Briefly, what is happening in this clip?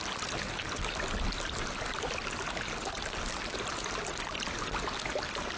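Steady sound of running water, like a flowing stream, an even rushing hiss with many small splashes and trickles throughout.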